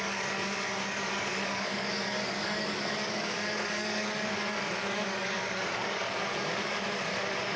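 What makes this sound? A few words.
dirt bike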